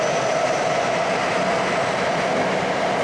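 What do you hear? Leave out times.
Tokyo Metro 8000 series subway train running at speed, heard from inside the car: a steady roar of wheels on rail and traction gear. A faint whine drifts slowly in pitch underneath. The car is fitted with Mitsubishi IGBT-VVVF traction control.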